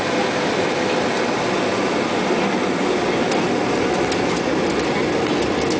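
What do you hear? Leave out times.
Inside the cabin of an Embraer E190 on its takeoff roll: the two GE CF34-10E turbofans running at takeoff thrust, a steady loud rush mixed with the rumble of the wheels on the runway.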